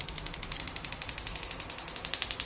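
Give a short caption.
Spark gap of a small homemade Tesla coil, a spark plug, firing continuously off a 3 V bug-zapper high-voltage module: a steady, rapid crackling rattle of many fast sparks.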